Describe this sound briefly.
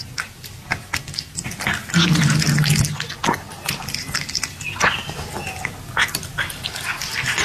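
A cat chewing and licking raw venison close to the microphone: quick irregular wet smacks, clicks and tearing as it bites the meat.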